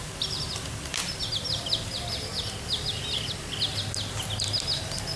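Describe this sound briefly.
Young chicks peeping.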